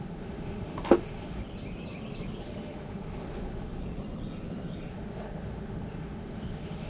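Steady outdoor background with faint bird calls and a single sharp click about a second in.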